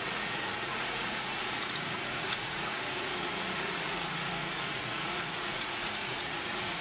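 Steady background noise with a few sharp light clicks as the plastic multi-purpose tray feed assembly of a Kyocera TASKalfa copier is handled.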